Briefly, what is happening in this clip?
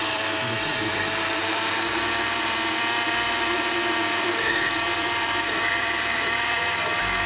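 Countertop blender motor running steadily with a high whine as it blends thick mayonnaise.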